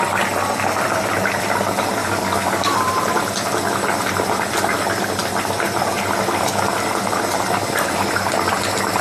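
Chicken curry gravy simmering in a metal pot, a steady mass of small bubbling pops and crackles.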